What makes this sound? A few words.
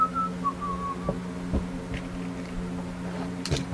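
whistling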